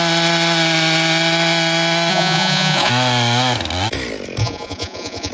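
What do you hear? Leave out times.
Stihl two-stroke chainsaw running at full throttle, bogging briefly as it cuts through incense cedar logs.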